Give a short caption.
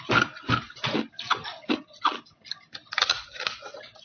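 Thin, frosty ice being bitten and crunched in the mouth, close to the microphone.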